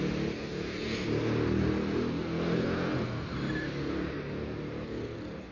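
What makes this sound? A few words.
road traffic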